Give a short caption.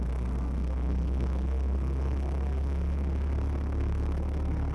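GAZ-67 jeep's four-cylinder side-valve engine running while driving, heard loud from the driver's seat of the open-topped jeep. It is a steady low drone that shifts in pitch a few times.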